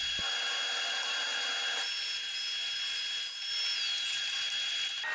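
Table saw running with a steady, thin high whine; the tone shifts a little about five seconds in.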